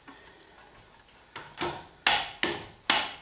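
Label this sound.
mallet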